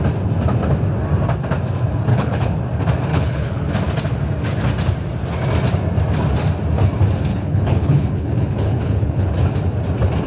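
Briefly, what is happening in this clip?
Narrow-gauge joy train running along its track, heard from aboard: a steady rumble with continuous clickety-clack of the wheels over the rails.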